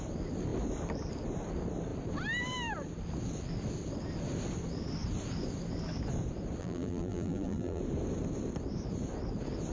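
Heavy wind buffeting a handheld action camera's microphone and water rushing beneath an inflatable banana boat moving fast over the sea. About two seconds in, one rider gives a single high shriek that rises and falls in pitch.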